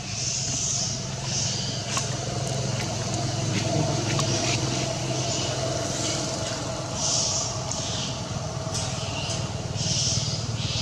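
Steady low engine rumble, like a vehicle running, with short hissing bursts high up about once a second and a few faint clicks.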